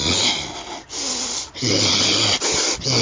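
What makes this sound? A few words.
human voice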